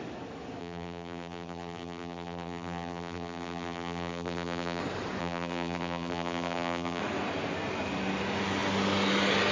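Cars and a motor scooter driving past on the street, their engine and tyre noise growing louder to a peak near the end as they pass close by.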